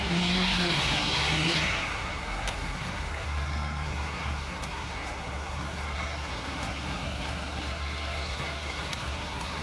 Wald-Michelbach, Deutschland - Preparation for winter
On this rainy spring day a man took preparations for the comming winter by making firewood. Recorded with the internal stereo miks of Tascam DR100 MKII.
Wald-Michelbach, Germany